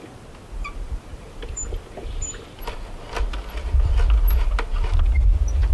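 Hand brace turning a spiral auger bit into a timber beam: the bit creaking and scraping as it cuts out wood chips, with scattered clicks, growing louder about halfway through.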